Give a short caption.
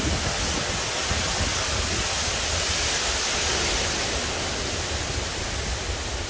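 Storm wind from Hurricane Ian blowing through trees, with a steady low rumble of wind buffeting the microphone.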